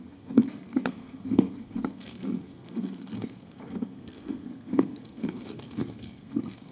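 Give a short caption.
Dry orange-yellow 'Apricot' edible clay being chewed close to the microphone.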